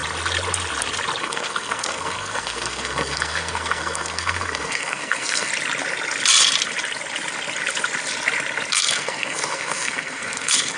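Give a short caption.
A steady background hiss, with faint ticks of castor seeds being picked from dry ground.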